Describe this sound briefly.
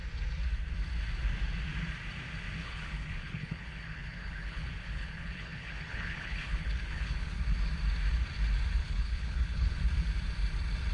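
Wind buffeting an action camera's microphone as it skis downhill, over a steady hiss and scrape of skis sliding on groomed and wind-packed snow. The sound swells and eases with the turns.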